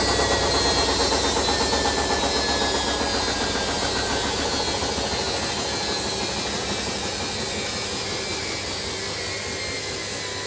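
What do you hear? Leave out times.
Hoover Dynamic Next 1400-spin washing machine winding down from its final spin: the motor and drum whine falls steadily in pitch as the sound fades.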